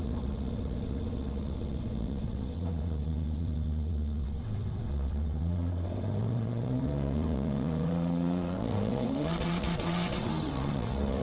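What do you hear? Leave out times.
BMW S50 straight-six in an E36 idling steadily, heard from inside the stripped cabin.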